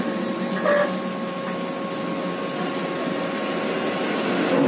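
Canon iR5000 photocopier humming steadily with faint high steady tones while it receives a print job, with a small click about a second in. Near the end the sound grows louder.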